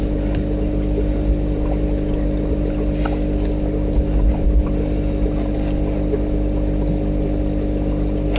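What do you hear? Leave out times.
Steady electric hum of running aquarium equipment, with a few faint clicks and knocks.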